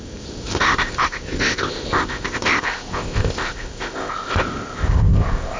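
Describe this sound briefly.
Black German Shepherd panting hard in quick breathy bursts while working close at heel.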